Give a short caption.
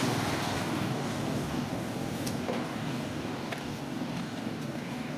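A motor vehicle passing.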